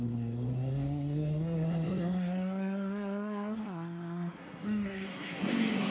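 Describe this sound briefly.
Rally car engines at full throttle, the pitch climbing steadily and dropping back at gear changes.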